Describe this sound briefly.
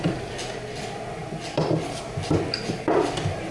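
Wooden chess pieces being set down and moved on a wooden board during a blitz game.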